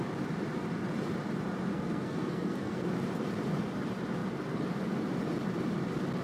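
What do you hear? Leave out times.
Steady road noise inside a Mercedes-Benz cruising at freeway speed: a constant low rumble of tyres and engine, with no sudden sounds.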